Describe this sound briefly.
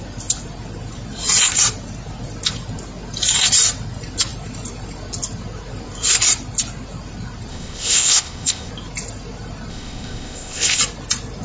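Someone biting into a slice of ripe green-fleshed melon.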